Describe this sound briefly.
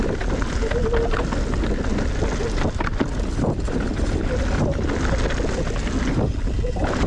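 Wind rushing over the microphone with a steady low rumble and scattered clicks and rattles, as from riding a bicycle over rough ground.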